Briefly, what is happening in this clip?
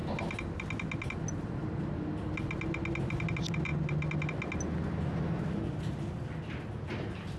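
Smartphone keyboard tap clicks in three quick runs, each key press a short click, over the steady low rumble of a bus engine and road noise inside the cabin.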